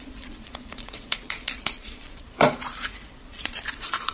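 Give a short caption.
Hands crinkling and tearing candy wrappers: the thin foil peeled off a Kinder Surprise chocolate egg, and lollipop wrappers torn open.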